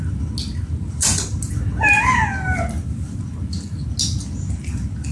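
A domestic cat meows once, a short call about two seconds in that rises and then falls, just after a sharp click. Faint light ticks and taps sound on and off.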